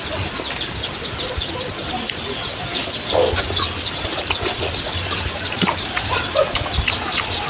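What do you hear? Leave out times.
Close-up chewing and crunching of banana chips and crackers eaten with rice, in many scattered short crisp clicks. Under it, a steady high-pitched insect drone.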